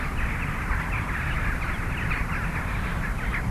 Oud Vliegveld, Gent, België - Oud Vliegveld
[Zoom H4n Pro] Sundown at the old airstrip in Oostakker/Lochristi. In the First World War, the Germans deposited tonnes of sand on the site to turn it into an airstrip. It was never used because the war ended, and now the sand is being mined. This created a large body of water, home to many birds.
Gent, Belgium, 3 February 2019, ~17:00